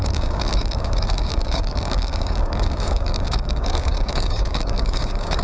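Wind buffeting the microphone of a camera mounted on an electric motorbike while it is ridden: a loud, steady rush with a deep rumble and no engine note.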